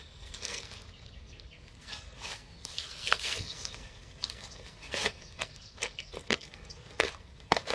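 Leafy ground-cover plants pulled up by hand: rustling leaves and stems with roots tearing out of the soil, and several short, sharp snaps in the second half.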